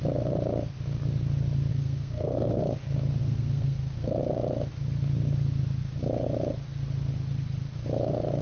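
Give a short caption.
Domestic cat purring steadily while being stroked.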